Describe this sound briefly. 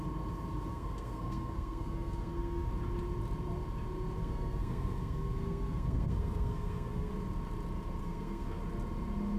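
Cabin noise inside a moving Stadler KISS double-decker electric train (Mälartåg ER1).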